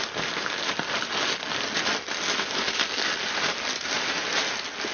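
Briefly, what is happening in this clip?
Packaging crinkling and rustling steadily as a parcel is opened and its contents unwrapped by hand.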